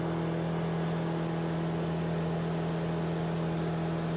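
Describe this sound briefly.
Van's RV-7A single-engine piston airplane in cruise: a steady engine and propeller drone with wind noise.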